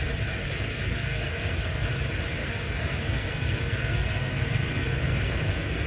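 A steady low motor-like rumble, with two runs of quick, high-pitched chirps at about four a second: one at the start and one near the end.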